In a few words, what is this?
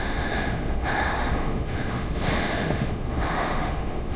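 breathing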